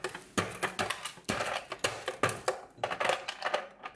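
Ice cubes clattering as they are knocked loose and handled: a quick irregular series of sharp clicks and knocks, a few each second.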